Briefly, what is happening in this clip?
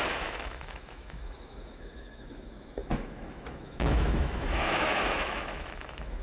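Aerial firework shells bursting.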